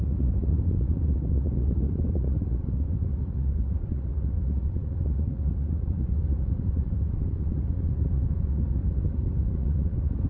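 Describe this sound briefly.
Steady low rumble of a car in motion heard from inside the cabin: tyre, engine and wind noise while cruising on a highway, unchanging throughout.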